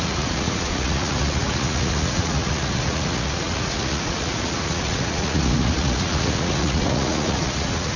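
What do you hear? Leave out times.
Steady hiss like rain.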